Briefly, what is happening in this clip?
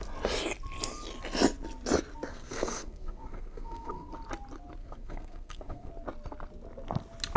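Close-up eating sounds of a man biting and chewing braised beef rib meat off a large bone: many short, irregular mouth noises in clusters, over a faint background tune.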